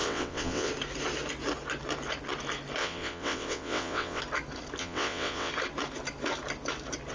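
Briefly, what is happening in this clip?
A person chewing food close to the microphone.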